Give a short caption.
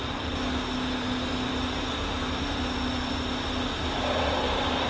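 Cockpit noise of an F-15E Strike Eagle in flight: a steady rush of engine and airflow, heaviest in the low end.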